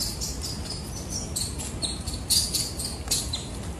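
Small bird chirping: a string of short, high-pitched chirps at slightly varying pitch, irregularly spaced, loudest a little past the middle.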